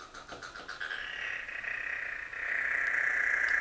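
A steady, high-pitched trilling call from a small creature in the room, getting louder from about a second in.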